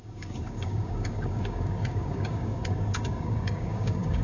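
Car driving along, heard from inside the cabin: a steady low rumble of engine and road noise, with light clicks scattered through it.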